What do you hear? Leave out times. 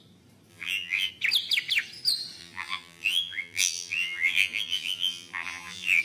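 Small pet parrots chattering.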